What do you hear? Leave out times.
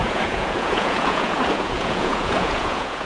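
Sea waves washing, with wind buffeting the microphone.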